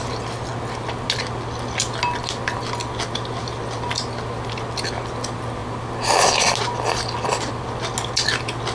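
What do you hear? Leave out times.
Close-up eating sounds from a bowl of pho: chopsticks and a wooden spoon clicking and scraping against a ceramic bowl, with chewing.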